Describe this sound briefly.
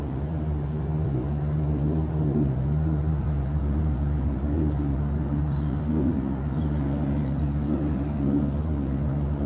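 A steady low hum of an engine running in the distance, unchanging in pitch, with faint outdoor background noise.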